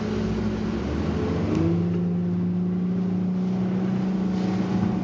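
Bass boat's outboard motor running at speed. Its pitch steps down about one and a half seconds in, then holds steady.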